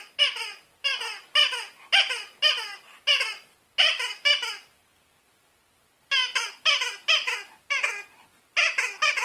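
Rubber spider squeaky toy squeaking over and over as a French bulldog chews it, about two squeaks a second. Each squeak falls in pitch, and there is a pause of about a second and a half midway.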